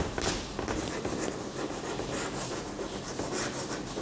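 Chalk writing on a chalkboard: faint, short scratching strokes, with a sharper click about half a second in.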